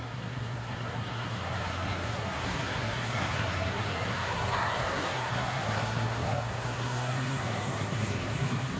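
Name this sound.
fire truck engine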